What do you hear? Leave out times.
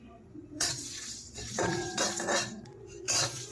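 Flat metal spatula scraping and stirring whole spices in a dry kadai, as they are dry-roasted without oil.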